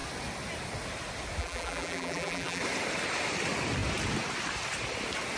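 Low ocean surf breaking and washing up a sandy beach, the wash swelling and hissing about halfway through, with wind gusting on the microphone.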